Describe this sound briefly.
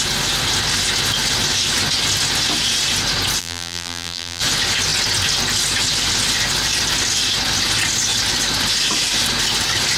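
Kitchen tap running steadily into a stainless-steel sink, the stream splashing over hands and garlic cloves being peeled under it.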